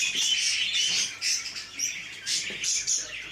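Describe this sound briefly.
Several budgerigars chattering and warbling: a dense, unbroken stream of high chirps and twitters, with two brief lulls, about a quarter and about half way through. It is the budgie chatter that breeders play to bring birds into breeding condition.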